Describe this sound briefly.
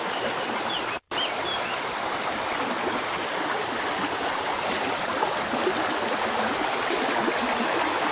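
Shallow stream running over rocks: a steady rush of flowing water.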